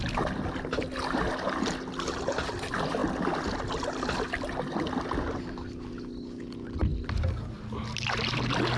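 Double-bladed kayak paddle strokes dipping and splashing in lake water, with irregular drips and splashes. A single sharp knock about three-quarters of the way through.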